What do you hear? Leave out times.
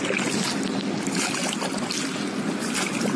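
A boat moving through water: a steady wash of water against the hull, with irregular short splashes.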